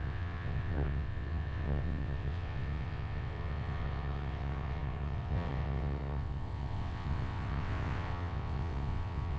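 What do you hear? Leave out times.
Motorcycle engine running steadily while being ridden at cruising speed, heard from on the bike, with a rapid, even engine beat.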